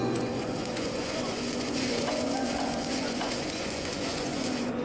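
Crackling, sizzling hiss of a torch working steel plate, over a steady low hum. The hiss thins out about four and a half seconds in, leaving scattered sharp ticks.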